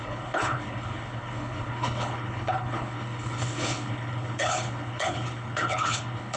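A spatula and a frying pan clattering on a gas stove as a frozen roll of sausage is worked in the pan. There are a handful of sharp knocks, the loudest about half a second in and again near the end, with a cluster in the last few seconds, over a steady low hum.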